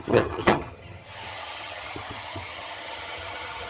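A man's voice finishing a phrase, then from about a second in a faint, steady hiss of background noise with no distinct sound in it.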